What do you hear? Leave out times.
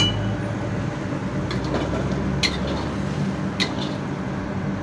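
A cooking utensil stirring udon noodles in a black wok, scraping the pan and tapping sharply against its metal side several times, with the noodles simmering in broth and a steady low hum underneath.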